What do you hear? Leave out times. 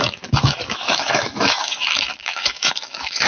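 Baseball card pack wrappers being torn and crumpled by hand.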